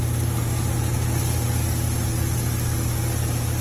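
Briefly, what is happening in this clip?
Steady, loud roar of a hawker stall's gas wok burner at full flame: a low droning hum that does not change.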